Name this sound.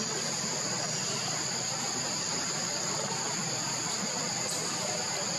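insects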